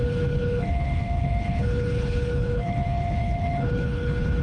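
Railway level-crossing warning alarm from the loudspeaker on the crossbuck, alternating two tones, low then high, about one second each, which signals that a train is on the crossing. Under it is the steady heavy rumble of a container freight train rolling through.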